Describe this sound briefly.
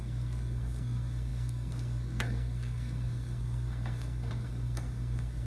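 Homemade glue slime being kneaded and stretched by hand, giving off scattered small, irregular clicks and pops, over a steady low hum.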